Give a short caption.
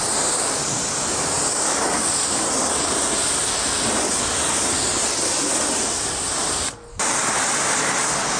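Water jetting steadily from a hose-fed spray wand onto a car's paint and glass, rinsing the shampoo off.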